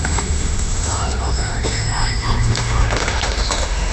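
Young voices talking and calling out indistinctly at a distance, over a low rumble, with a few sharp clacks about three seconds in.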